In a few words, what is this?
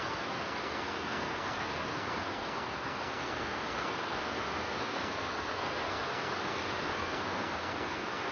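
noise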